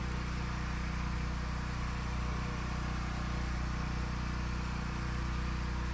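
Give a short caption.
Engine-driven generator running steadily: a constant low hum with no change in speed.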